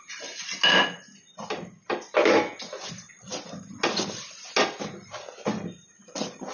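Metal tongs clinking and knocking against a gas stove's metal burner and grate while a phulka roti is handled over the open flame: a string of sharp, uneven clinks, the loudest about two and a half seconds in.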